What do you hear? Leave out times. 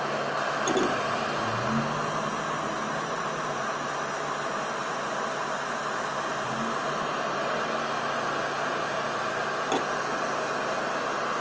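Electric heat gun blowing steadily at a nitro RC engine's crankcase, heating the case so the bearing can be knocked out.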